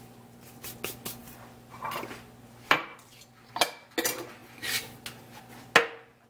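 Scattered clinks and knocks of kitchen utensils and containers being handled while the next spice is measured out, about eight sharp ones over several seconds.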